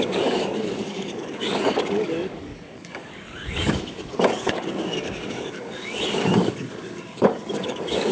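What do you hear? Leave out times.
Radio-controlled monster truck driving hard on a dirt track, its motor and drivetrain whining up and down with the throttle, with several sharp knocks from jump landings and hits.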